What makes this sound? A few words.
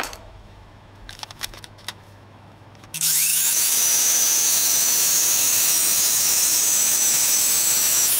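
hammer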